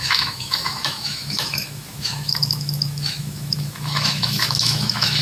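Cat eating dry kibble from a plastic bowl: irregular crunching and clicking as it chews, with a steady low hum underneath from about halfway through.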